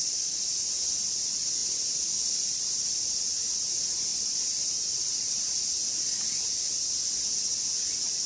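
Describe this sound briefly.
A chorus of summer cicadas droning steadily at a high pitch.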